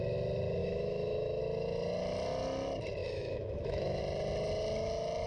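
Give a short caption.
Cammed Camaro SS V8 running through an MBRP exhaust, heard close at the tail at highway speed. The exhaust note climbs in pitch under throttle and drops back several times.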